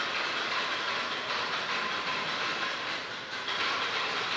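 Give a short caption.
A wooden ratchet clapper (matraca) rattling loudly and without pause, the clapper used in place of bells on Good Friday, with two brief dips in the rattling.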